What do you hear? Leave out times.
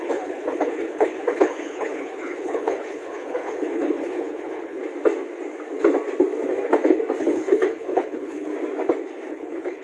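Passenger train coaches rolling out over station points and rail joints: a steady running rumble with frequent irregular clicks and knocks from the wheels.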